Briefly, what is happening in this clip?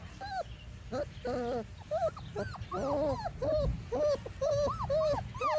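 Three-week-old German Shepherd puppies whimpering.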